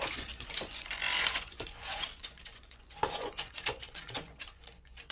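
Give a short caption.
Clothes hangers sliding and knocking against each other: an irregular run of clicks and clatters.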